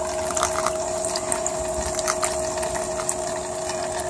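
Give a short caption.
Water trickling and dripping from the feed tubes of a small solar-powered hydroponic pump system, circulating compost tea. A faint steady hum runs under it, with scattered small drips.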